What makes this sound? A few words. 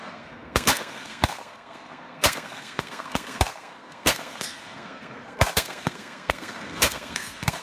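rifle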